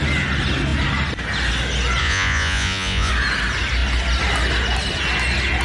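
Birds chirping in the background over a steady low outdoor rumble.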